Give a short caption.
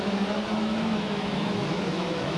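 Gasoline chainsaws running at high revs while carving wood, a steady engine drone with several saws going at once.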